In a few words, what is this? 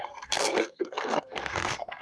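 chewing food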